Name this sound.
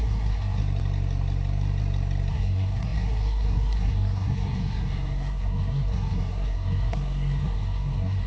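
sports car engine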